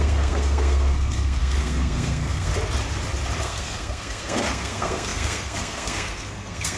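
Steady low hum and hiss of aquarium aeration, with air bubbling through the tank water. The hum is heavier in the first couple of seconds. A short rustle-like sound about halfway through and another near the end come as a plastic fish bag is handled and emptied into the tank.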